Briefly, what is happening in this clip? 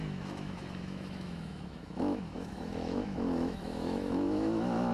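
Honda CRF250R's single-cylinder four-stroke engine revving hard and easing off again and again while being ridden, its pitch climbing in each gear and dropping with each shift or throttle closing.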